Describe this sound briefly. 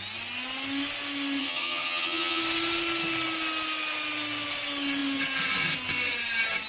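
Washing-machine universal (brushed commutator) motor switched straight onto 220 V mains with no load and no speed controller: a click.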